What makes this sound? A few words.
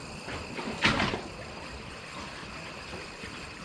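wind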